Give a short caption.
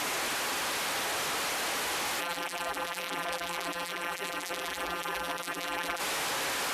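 F/A-18 fighter jet's twin jet engines running at high power on an aircraft carrier catapult: loud, steady jet noise.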